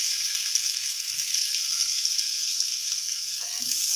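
Flour-coated carrot sticks frying in hot oil in a wok: a steady sizzle with fine crackling.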